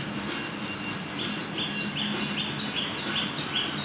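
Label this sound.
bird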